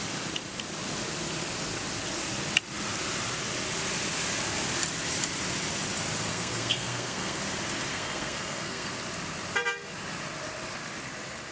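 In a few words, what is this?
bus engine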